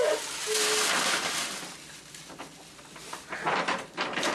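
Wrapping paper tearing and crinkling as presents are unwrapped: a loud rip about a second in, then lighter crackly rustling near the end.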